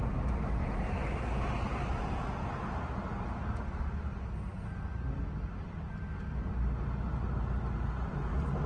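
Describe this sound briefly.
Car engine and tyre noise from inside a moving car's cabin, a steady low hum whose pitch shifts with speed.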